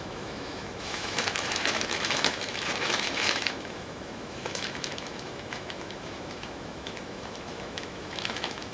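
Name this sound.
timer alarm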